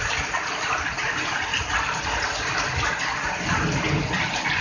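Heavy rain falling steadily and splashing onto a flooded paved passage, with water running off the ground.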